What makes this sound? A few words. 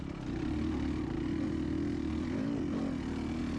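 dirt bike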